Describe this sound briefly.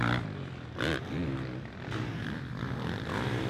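Motocross bikes riding past on a dirt track, their engines revving up and falling away again and again as riders work the throttle over the jumps, with scattered sharp clacks.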